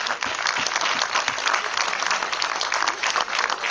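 Audience applauding: many hands clapping at once, dense and even throughout.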